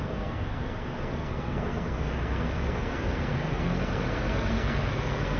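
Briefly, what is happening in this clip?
Busy city road traffic heard from a bicycle.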